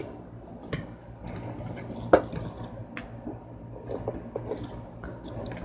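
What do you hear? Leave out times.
Rustling of cotton boxer shorts as they are handled and folded by hand, with a few light clicks and knocks from objects being moved.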